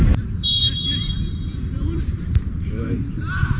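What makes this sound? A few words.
football match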